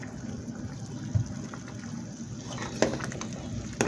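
Thick guajillo chile sauce bubbling at a boil in a metal pot, with the spatula stirring it and two sharp knocks against the pot near the end.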